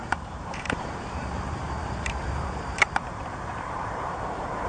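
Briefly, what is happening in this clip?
Boeing 767-300ER freighter's twin turbofan jet engines on landing approach: a broad jet rumble growing steadily louder as the plane comes closer.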